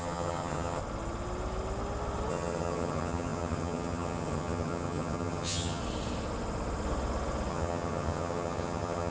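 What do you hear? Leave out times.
Diesel engine of a Class 43 HST power car idling with a steady rumble.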